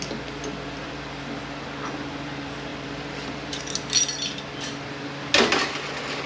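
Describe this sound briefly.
Metal clinks and clanks of hand tools against the steel parts of a 231J transfer case being taken apart.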